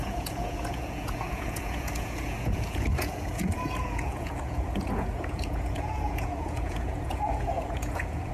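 Soda being poured into a cup, with faint scattered crackles and a few soft knocks about two and a half to three and a half seconds in.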